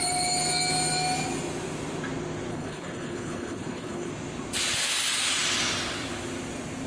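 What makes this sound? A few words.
train brakes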